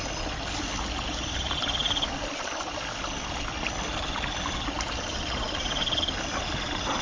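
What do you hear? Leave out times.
Night ambience by a small woodland stream: water running steadily.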